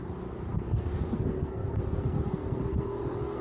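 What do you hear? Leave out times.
Gusty wind buffeting the microphone.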